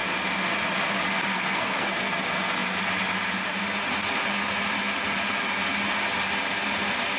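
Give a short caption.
Milling machine spindle running steadily while a drill cuts into a brass casting, the motor's hum and the cutting mixed into one even machine sound.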